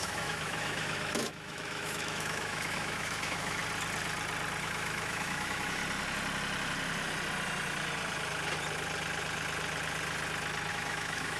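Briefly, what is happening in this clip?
Kioti CK3510SE compact tractor's three-cylinder diesel engine running steadily while it drives up to a firewood tote and lifts it on pallet forks.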